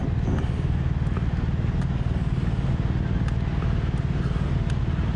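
A steady, low rumble of outdoor noise on a phone's microphone, with a few faint clicks.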